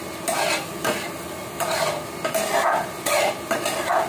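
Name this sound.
spatula stirring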